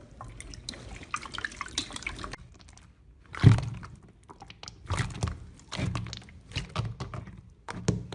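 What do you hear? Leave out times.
Hands squeezing and kneading thick slime in a bowl, with dense, irregular wet clicks and pops from trapped air.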